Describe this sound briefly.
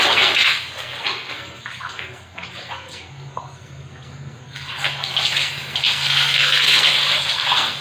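Bucket bath: water scooped from a bucket with a plastic dipper and poured over the body, splashing onto a concrete floor.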